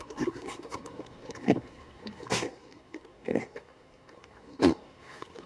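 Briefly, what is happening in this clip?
French Alpine kid goat sucking hard on a bottle's rubber nipple.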